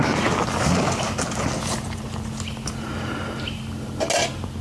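Light knocks and handling sounds at a small wood-gas camp stove, with one louder, sharp clack about four seconds in.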